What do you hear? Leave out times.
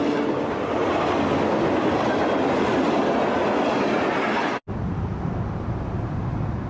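A train's locomotive horn blows two long blasts, each a chord of several notes.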